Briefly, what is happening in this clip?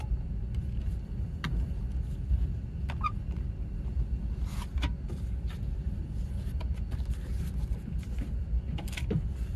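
Cellophane shrink-wrap torn and crinkled off a plastic CD jewel case.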